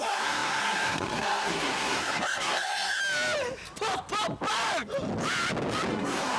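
Two men screaming and yelling while riding a slingshot (reverse-bungee) ride, in long, held, wavering cries. Wind rushes steadily over the on-board microphone behind them.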